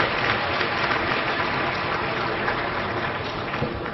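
Audience applauding in a large hall, the clapping slowly dying away.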